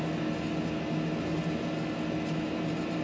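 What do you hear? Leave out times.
Tractor engine running steadily while cruising down a road at a constant speed, a steady drone that holds one pitch, heard from the driver's seat.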